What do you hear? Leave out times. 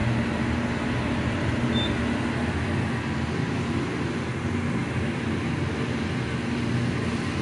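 Hydraulic elevator cab descending: a steady low rumble and hum from the ride and machinery.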